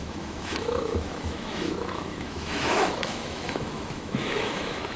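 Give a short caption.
Domestic cat purring close to the microphone in slow breathy swells.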